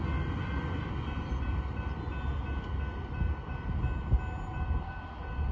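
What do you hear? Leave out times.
Autorack freight cars rolling past on steel wheels and rails.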